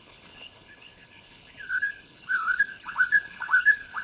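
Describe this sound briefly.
Jungle birdsong.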